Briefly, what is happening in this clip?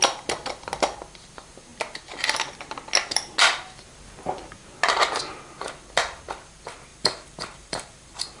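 Clicks, knocks and short scrapes of metal parts being handled and screwed together on a Kinu M47 hand coffee grinder.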